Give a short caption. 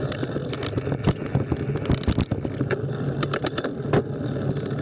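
Mountain bike riding along a rough dirt trail: knobby tyre rumbling over the ground, wind buffeting the camera's microphone, and frequent sharp knocks and rattles from bumps, over a steady low hum.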